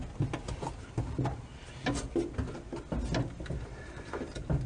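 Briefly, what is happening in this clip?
Irregular small knocks, clicks and rubbing as a rubber boot is worked down over a steel parking brake lever and pressed against the floor pan; the boot is stiff and does not want to go down into place.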